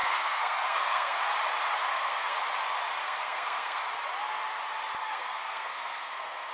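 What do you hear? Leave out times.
Stadium crowd cheering and screaming, slowly dying down.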